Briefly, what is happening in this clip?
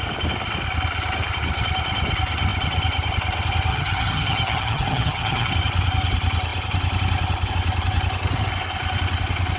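Royal Enfield Interceptor 650's parallel-twin engine running at low revs as the motorcycle is ridden slowly.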